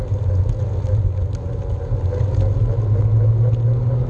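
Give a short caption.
Onewheel electric board's hub motor whining over the rumble of its tire on pavement. The whine rises and falls in pitch with speed.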